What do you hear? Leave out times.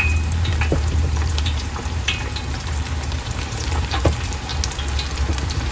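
Chicken drumettes deep-frying in oil at about 350 °F in a large steel wok: a steady sizzle with scattered crackles and pops as more pieces are lowered in with metal tongs.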